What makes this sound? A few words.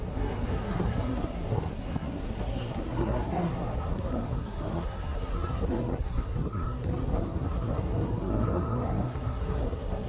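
reversing beeper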